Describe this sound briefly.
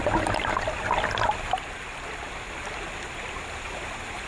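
Stream water gurgling and crackling as heard under water.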